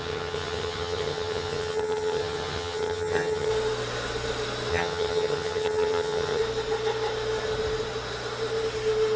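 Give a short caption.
Metal lathe drilling into spinning round stock with a one-inch carbide-tipped spade drill fed under hand pressure from the tailstock: a steady, mid-pitched cutting tone over the machine's running noise, with a few faint clicks.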